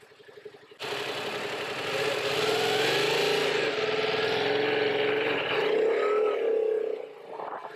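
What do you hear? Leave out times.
Yamaha MT-07's 689 cc parallel-twin engine running low and steady.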